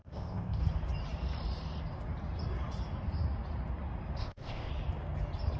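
Outdoor marsh ambience: small birds chirping now and then over a steady low rumble, like wind on the microphone. The sound drops out briefly twice, just after the start and about four and a half seconds in.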